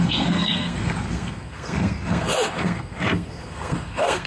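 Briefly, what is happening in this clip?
Steel tip of a bent file scratching along a meranti plank as it scribes a cut line.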